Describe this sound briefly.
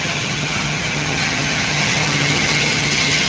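Passenger coaches of a train rolling past close by, their wheels rumbling and clacking on the rails, with a faint higher wheel squeal over the top.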